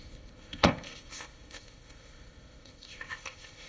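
Cardstock pieces being handled on a cutting mat: one sharp tap about a second in, then a few light paper rustles and clicks around three seconds in.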